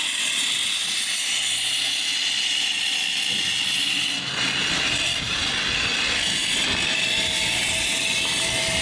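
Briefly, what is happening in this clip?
Fresh crude oil spraying under pressure from a brass wellhead sampling nozzle into a plastic bucket, a steady hiss.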